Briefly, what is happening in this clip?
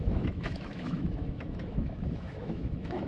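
Wind buffeting the microphone in a low, steady rumble, with a few short splashes and knocks of water against the boat's side as a fish is handled at the waterline.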